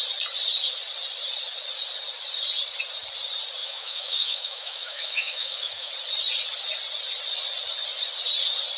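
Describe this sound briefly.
Steady chorus of insects, a faint, continuous high-pitched chirring with no break.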